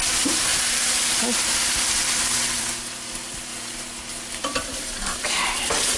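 Pasta and broccoli sizzling in hot garlic and olive oil in a stainless steel skillet. The sizzle dies down about two and a half seconds in, then a wooden spoon stirs, with a few knocks against the pan.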